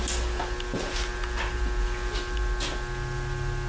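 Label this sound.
hum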